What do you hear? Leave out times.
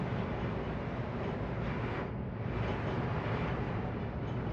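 Steady rush of wind and sea on the open deck of a container ship under way, with a low, even rumble underneath and wind buffeting the phone's microphone.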